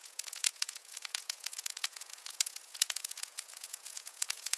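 Fire crackling: a dense, irregular run of sharp snaps and pops, several a second, with nothing deep beneath them.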